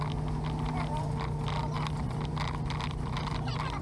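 A vehicle driving along a street: a steady, even engine and road drone with frequent small ticks and rattles over it.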